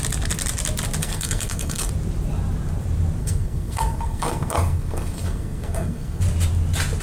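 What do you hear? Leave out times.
Plastic-foil seasoning sachet crinkling rapidly as it is shaken and tapped out over a plate of flour.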